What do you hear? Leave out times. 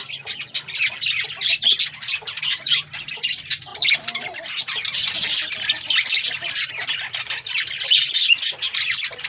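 A colony of budgerigars chattering continuously, a dense mix of warbling and many short high chirps and squawks from many birds at once.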